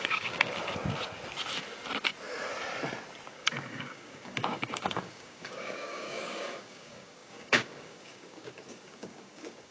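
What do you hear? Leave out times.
Handling noise: rustling and scattered light clicks and knocks as model railway locomotives are handled and set down on the track.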